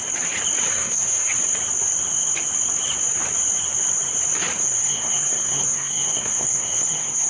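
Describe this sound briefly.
Steady, high-pitched insect chorus, a fast-pulsing trill that does not let up. Faint scraping and rustling of hands working loose soil can be heard now and then.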